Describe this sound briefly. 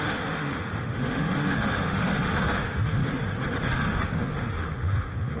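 Snowmobile engine running, its pitch wavering up and down as the revs shift while it travels.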